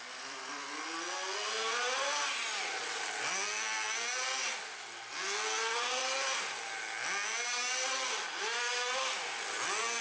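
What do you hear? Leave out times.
Tamiya TGX 1/8-scale RC car's small two-stroke nitro glow engine running and revving up and down as the car is driven.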